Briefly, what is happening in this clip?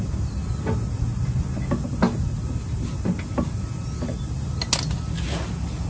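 Scattered small clicks and taps as plastic retaining clips are pried out of a truck's aluminum skid plate with clip pliers.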